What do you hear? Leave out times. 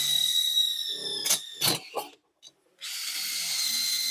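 DeWalt DCF850 cordless brushless impact driver driving a twist drill bit into a metal bar in three runs.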